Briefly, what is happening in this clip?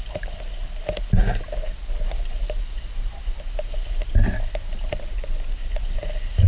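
Muffled sound of a camera held underwater in a river: a steady low rumble of moving water, broken by a few louder dull knocks.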